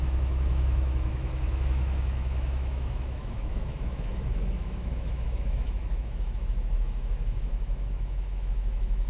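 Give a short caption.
A truck's engine and road noise heard from inside the cab while driving: a steady low drone whose pitch shifts a little as the revs change.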